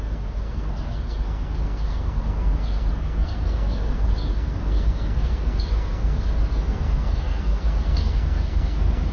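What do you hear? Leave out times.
City street ambience.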